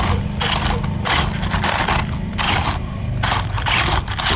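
Toy RC rock crawler driving over clay roof tiles: a steady low drone from its electric motors and gearboxes, with about seven short crunching scrapes from the tyres on the tiles, one every half second to second.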